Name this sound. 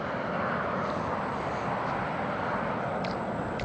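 road traffic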